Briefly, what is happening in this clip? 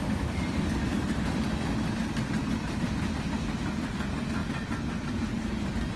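Freight train cars rolling past on the near track.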